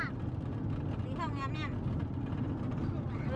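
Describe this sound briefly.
Steady low rumble of a car heard from inside the cabin, road and engine noise, with a few short high-pitched voice sounds from a child now and then.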